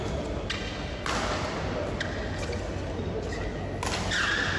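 Badminton rally: rackets striking the shuttlecock, a few sharp cracks at uneven intervals, the loudest about a second in, with sports-shoe squeaks on the court floor after some of the shots.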